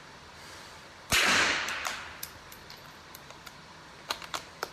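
A single rifle shot from a wooden-stocked target rifle, a sharp crack about a second in that rings briefly off the range walls. A string of light clicks and knocks follows as the rifle is handled, with three sharper clicks near the end.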